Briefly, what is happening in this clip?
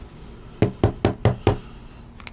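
Trading cards tapped against the tabletop.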